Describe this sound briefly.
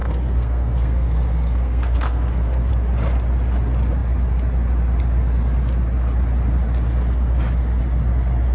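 Docked passenger ferry's engines idling with a steady low drone, joined by a few faint ticks.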